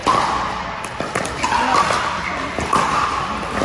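Pickleball paddles striking a plastic ball and the ball bouncing on the court during a doubles rally: several sharp pops, irregularly spaced, over a background murmur of voices.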